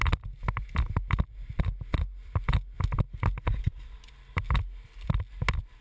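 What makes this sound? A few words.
footsteps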